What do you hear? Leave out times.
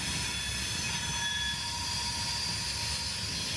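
Freight train rolling past on a curve: flatcars loaded with steel coils, their steel wheels squealing in several steady high tones over the constant rumble of wheels on the rails. The squeal comes from the train turning through the curve.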